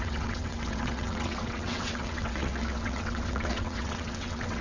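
Rice, pork and sausage in water at a rolling boil in a cast-iron pot: a steady bubbling with many small pops, over a low steady hum.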